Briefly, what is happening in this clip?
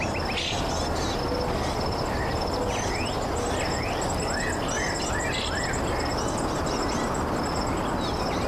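Outdoor ambience: birds chirping in short quick series over a steady background noise, with a thin high-pitched tone underneath.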